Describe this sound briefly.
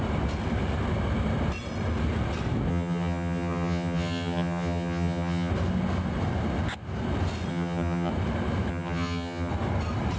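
Loaded freight cars of a long freight train rolling steadily past: a continuous rumble of steel wheels on the rails, with a few sharp clicks as wheels cross rail joints.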